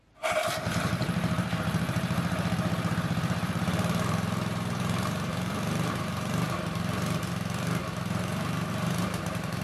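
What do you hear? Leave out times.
Short workshop clicks and a pour of fuel through a funnel.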